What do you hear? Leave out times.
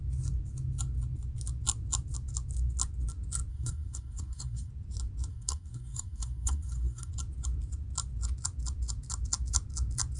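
Fingernails scratching and picking at a dry, flaking scalp, lifting dandruff.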